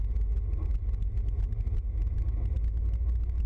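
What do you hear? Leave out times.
Vehicle engine and road noise heard from inside the cab while driving on a wet road: a steady low rumble that never drops away.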